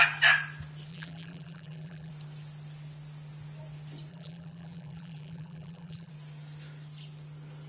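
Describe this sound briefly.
A small dog barking.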